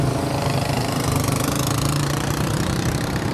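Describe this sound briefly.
Street traffic: a vehicle engine running steadily at a low pitch.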